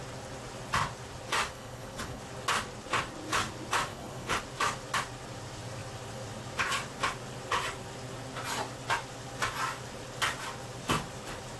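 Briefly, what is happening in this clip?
Sliced beef frying in oil in a nonstick frying pan: an even sizzle broken by irregular sharp pops and crackles of spattering fat, sometimes several in quick succession, over a low steady hum.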